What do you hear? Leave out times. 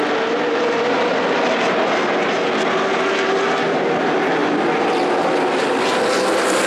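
Several short-track stock car engines running hard in a pack, their pitch repeatedly rising on the straights and falling into the turns.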